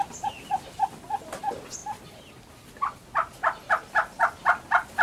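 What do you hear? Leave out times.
Domestic turkey hen yelping.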